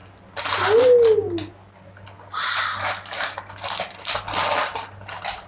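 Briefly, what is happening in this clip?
Bingo Yumitos potato chip packet crinkling and rustling as it is handled, opened and tipped over a plate, in irregular bursts with short pauses.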